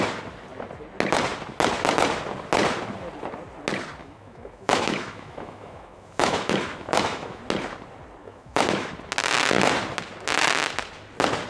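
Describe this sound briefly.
Consumer firework battery firing shot after shot.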